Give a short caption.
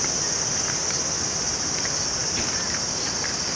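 Steady chorus of insects, a constant high-pitched drone with no break.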